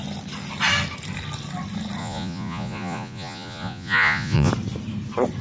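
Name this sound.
pig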